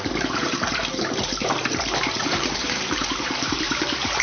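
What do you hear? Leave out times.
Water pouring from two upturned plastic bottles into a sink: one swirled into a vortex so it runs out smoothly, the other poured straight and glugging in a regular pulse as air bubbles back in.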